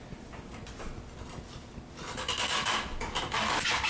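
A Ginsu kitchen knife cutting into the husk of a young coconut. It is nearly silent at first, then, a little past halfway, comes a run of rough scraping, sawing strokes that stops just before the end.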